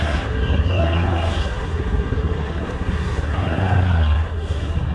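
Motor scooter running at riding speed: a steady low engine rumble throughout.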